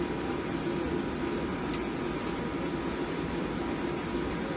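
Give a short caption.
Steady cabin noise inside a Boeing 737-700 airliner with its CFM56 turbofan engines running: an even drone with a faint steady whine that holds level throughout.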